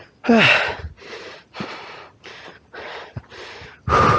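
A person panting hard while climbing steep stone steps, out of breath from the climb. Short, rasping breaths come about two a second, with a louder voiced gasp falling in pitch about half a second in and another loud breath near the end.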